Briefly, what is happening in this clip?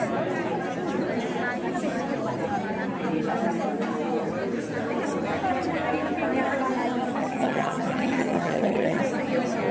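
Many people talking at once in small groups around tables in a large hall: a steady hubbub of overlapping conversations, no single voice standing out.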